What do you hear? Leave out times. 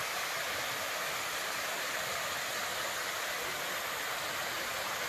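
Small waterfall spilling down a rock face, a steady rushing hiss of falling water.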